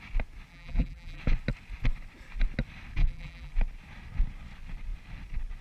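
Footsteps of people walking on stone paving, about two steps a second, each a short scuff or click with a low thud.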